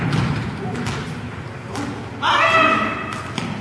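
Indoor soccer ball being kicked and thudding on a gym floor: several dull thuds in the first two seconds, the loudest right at the start. A man shouts briefly about two and a half seconds in.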